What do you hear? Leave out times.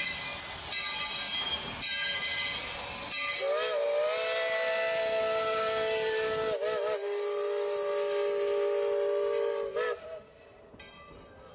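Narrow-gauge steam locomotive chuffing in a steady rhythm, each exhaust beat a sharp hiss of steam.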